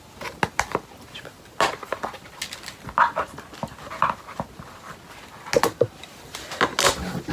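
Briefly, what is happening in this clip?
Craft tools and paper handled on a tabletop.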